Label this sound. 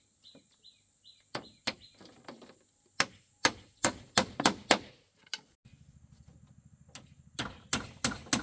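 bamboo chopping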